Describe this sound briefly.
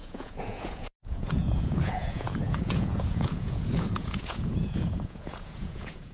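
Footsteps walking, with rustling and handling noise close to a body-worn camera.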